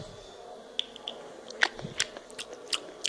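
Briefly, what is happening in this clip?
Small plastic dolls and toy furniture being handled.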